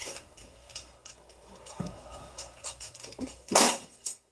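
A person quickly drinking from a clear plastic bottle: gulps and small clicks with the plastic crinkling, then a short, loud noisy burst of breath or plastic about three-quarters of the way through.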